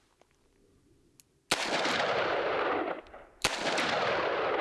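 Three .357 Magnum shots from a Taurus 605 polymer-frame revolver with a 2-inch barrel, firing 125-grain Barnes TAC-X hollow points. The first comes a little under one and a half seconds in, and the shots fall about two seconds apart, each followed by a long rolling echo.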